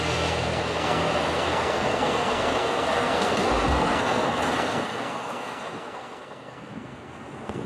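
Amtrak passenger cars rolling past on the rails, a loud steady rush of wheel and rail noise. About five seconds in it drops away to much quieter, wind-buffeted outdoor noise.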